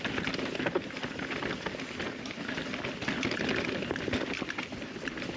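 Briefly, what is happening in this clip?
A full-suspension mountain bike, a Rocky Mountain Altitude, running fast down a dirt downhill trail. Its knobby tyres crackle and hiss over dirt and rocks without a break, under a dense stream of small rattles and knocks from the bike over the bumps.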